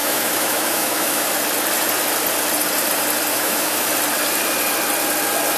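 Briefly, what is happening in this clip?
Steady hum and water hiss of reef-aquarium circulation pumps.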